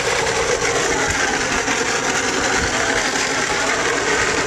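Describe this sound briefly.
Hard plastic wheels of a towed ride-on toy car rolling over asphalt: a steady, loud grinding rumble.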